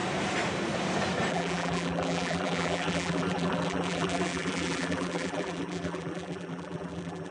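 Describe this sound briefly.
Covered hopper cars of a freight grain train rolling over the rails with clickety-clack wheel clatter.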